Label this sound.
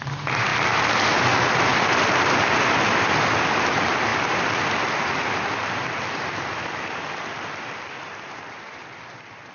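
audience applause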